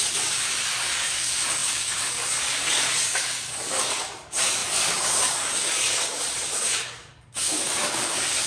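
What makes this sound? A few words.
air blow gun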